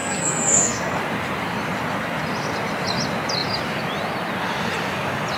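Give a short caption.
Steady rush of a nearby mountain river and waterfall.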